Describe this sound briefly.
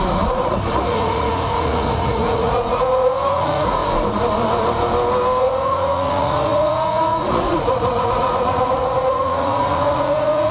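Maserati MC12 Corsa's V12 engine heard from inside the cockpit, running hard at race pace. Its pitch climbs in long rising sweeps, dropping sharply at each upshift, and falls away with short blips of the throttle on the downshifts.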